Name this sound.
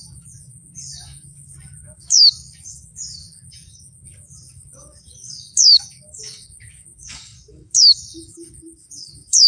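white-eye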